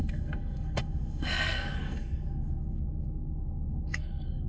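Steady low hum of a car cabin with the engine running, with a few light clicks and a breathy exhale, like a sigh, about one and a half seconds in.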